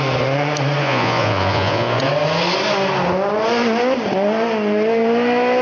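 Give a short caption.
Rally car engine revving hard through tight corners.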